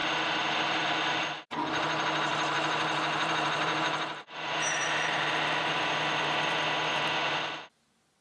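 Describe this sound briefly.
Small metal lathe running steadily with a whine, its carbide tool cutting a small metal pin held in a collet.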